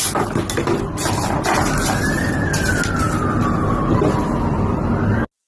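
Plastic cling film crackling and being torn off as a bowl is wrapped, with sharp clicks. Then a siren wails faintly behind it, its pitch slowly rising and falling. The sound cuts out briefly near the end.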